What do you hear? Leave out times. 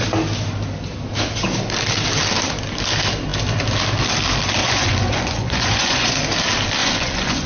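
Thin plastic packaging bags crinkling and rustling in irregular handfuls as they are pulled off a new gas stove's burner stands.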